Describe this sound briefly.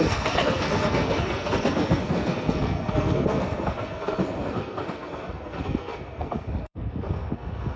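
JR Marine Liner rapid electric train passing close by, its wheels clattering over the rails.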